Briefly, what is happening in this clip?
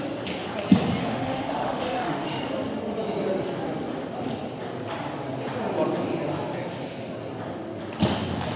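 Indistinct voices chattering around a table tennis hall, with the sharp clicks of a table tennis ball being struck and bouncing.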